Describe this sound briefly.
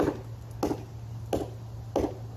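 Hatchet chopping into a fallen tree branch.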